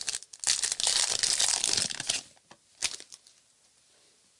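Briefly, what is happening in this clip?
Wrappers of Topps Allen & Ginter baseball card packs being torn open and crinkled in the hands, in three main stretches of rustling with short pauses between.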